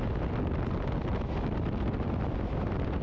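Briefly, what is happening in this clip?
Wind rushing over the microphone from a moving electric local train, mixed with the train's steady running noise, loud and unbroken.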